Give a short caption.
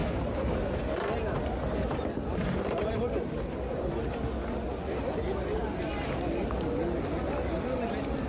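Several people talking in the background over a low steady rumble.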